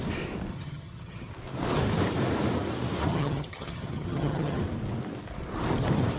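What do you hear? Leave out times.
Snowboard sliding and scraping down a snow couloir.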